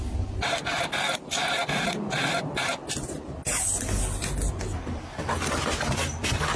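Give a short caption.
Close-up handling sounds of household organizing: clicks, taps and plastic scrapes.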